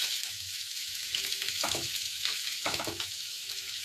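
Chopped garlic and ginger sizzling in hot oil in a nonstick kadhai on high flame, stirred with a spatula. A few short scrapes of the spatula come about two and three seconds in.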